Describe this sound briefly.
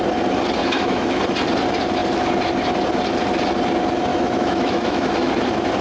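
Steady drone of a passenger ferry under way: engine hum with a constant whining tone over the rushing hiss of water along the hull and wind.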